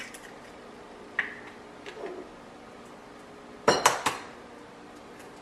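Eggs being cracked against a ceramic mixing bowl. A few light clinks come first, then a quick run of three sharp knocks about three and a half seconds in.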